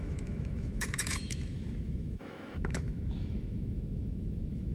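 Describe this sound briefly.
Film soundtrack with no dialogue played over a hall's speakers: a steady low rumble with scattered sharp metallic clicks and clinks, as from gear and a cable rig.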